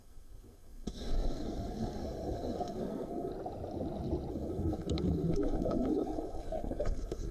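A person and a hand-held camera plunging into lake water: a splash about a second in, then muffled rushing and bubbling of churned water heard from under the surface for about six seconds. The camera breaks back through the surface near the end.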